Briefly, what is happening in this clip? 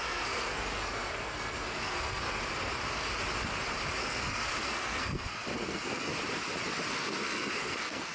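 Steady heavy rain falling.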